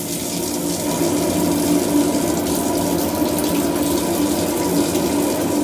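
Water running steadily from a kitchen tap and splashing into the sink.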